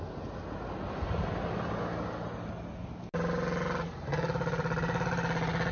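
A motor vehicle running on the road. After a sudden break about three seconds in, a chhakda, a motorcycle-fronted passenger three-wheeler, approaches with its engine chugging in a steady rapid beat.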